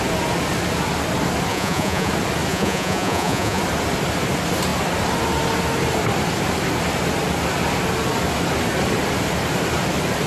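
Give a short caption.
Steady crowd hubbub: indistinct chatter of many people over a constant rush of background noise, with a couple of faint clicks.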